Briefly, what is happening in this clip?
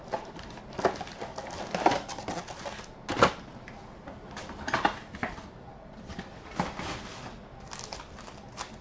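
Cardboard card box and foil-wrapped trading card packs being handled, giving irregular crinkles and sharp clicks.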